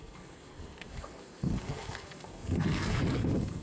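Lake water splashing and sloshing as a man is dipped under and lifted back out in a full-immersion baptism. It is quiet at first, with a short splash a little before two seconds in and the loudest splashing near the end as he comes up out of the water.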